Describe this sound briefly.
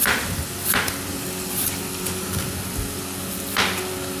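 A kitchen knife slicing raw potatoes into rounds, the blade knocking on the cutting board with each cut.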